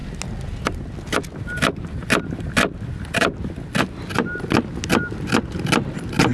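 Knife chopping on a cutting board, sharp strokes about two a second, a few with a short metallic ring.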